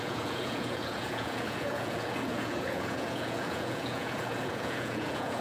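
Steady rush of running water in a koi pond.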